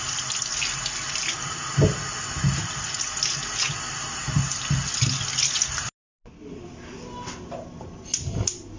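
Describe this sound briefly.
Kitchen faucet running into the sink as plums are rinsed by hand under the stream, with small knocks of fruit and hands in the water.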